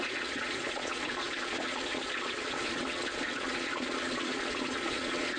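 Potato slices deep-frying in a large pot of hot canola oil: a steady, dense sizzle with fine crackling, from water on the fresh slices hitting the hot oil.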